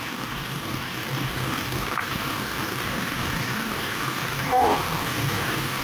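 Shallow water trickling and running over stones in a small channel, a steady hiss. A single sharp tick sounds about two seconds in, and a short call about four and a half seconds in.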